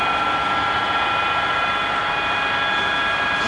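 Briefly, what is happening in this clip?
Z30125 radial drilling machine's spindle drive running with a steady whine of several held tones while a twist drill cuts into a workpiece clamped in a vise.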